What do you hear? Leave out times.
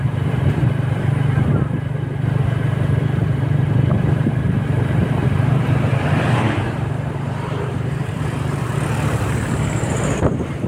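Steady engine drone and road noise of the moving vehicle carrying the recorder.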